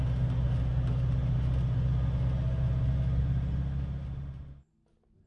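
A pickup truck's engine running steadily, a low drone with a hiss over it, stopping abruptly about four and a half seconds in.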